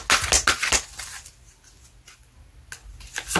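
Stiff oracle card deck being shuffled by hand: a rapid run of card snaps that stops about a second in. A few single card clicks follow near the end as a card is drawn.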